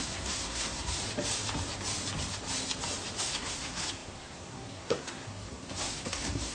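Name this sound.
paintbrush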